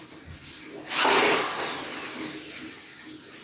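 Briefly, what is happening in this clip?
A string of separate knocks, scrapes and clatters, about nine in all with short gaps between, from a workman stepping off and back onto a metal chair and handling tools during the dismantling of an aluminium door frame.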